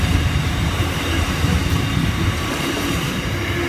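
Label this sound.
freight train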